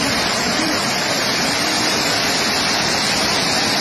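Muddy floodwater blasting out of a dam's discharge outlet: a steady rush of falling water and spray.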